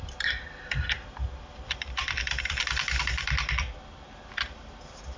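Clicking of a computer keyboard and mouse: a few single clicks, then a fast run of clicks for about two seconds, then one more click.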